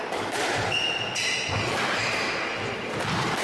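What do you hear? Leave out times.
Squash being played: repeated sharp strikes of racket on ball and ball off the walls, echoing in the walled court, with short high squeaks of shoes on the wooden court floor.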